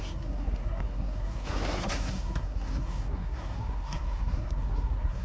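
Wind buffeting the microphone over a steady low rumble, with a sharp knock and a rustling scrape from shingle bundles being handled. From about three and a half seconds in, a warning beeper sounds in short beeps about once a second.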